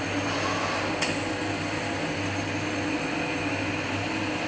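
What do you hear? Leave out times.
Laser cutter running while it cuts a cast acrylic sheet: a steady low hum with an even rushing noise from the machine's fans and air assist, unchanging throughout.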